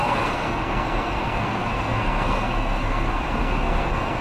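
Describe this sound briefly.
Cabin noise of a moving car: a steady low rumble of engine and tyres on a wet road, with a few short clicks or knocks scattered through.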